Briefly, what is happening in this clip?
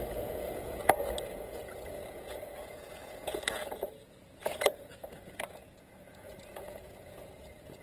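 Loud wind rush on the camera microphone and tyre noise from an electric bicycle riding along a paved street.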